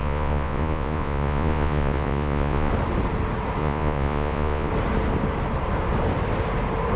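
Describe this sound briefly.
Yamaha XMAX maxi-scooter's single-cylinder engine running at steady road speed, its note drifting gently up and down, under heavy wind noise on the microphone.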